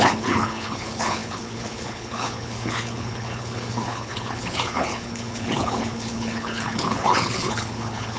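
English bulldogs play-fighting, giving short, scattered dog vocalisations every second or few, over a steady low hum.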